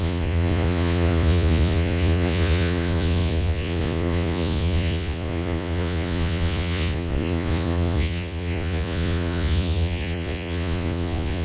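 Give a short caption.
Covered hopper grain cars of a freight train rolling past close by: a steady low rumble of steel wheels on rail with irregular clicks as the wheels pass.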